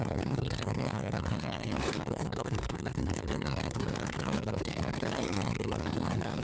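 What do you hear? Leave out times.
Evinrude 115 two-stroke outboard running steadily at cruising speed as the boat planes, with water rushing past the hull and wind buffeting the microphone.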